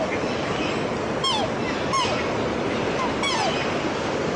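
Brook water rushing steadily, with about five short whistled bird calls, each falling in pitch, coming irregularly about once a second.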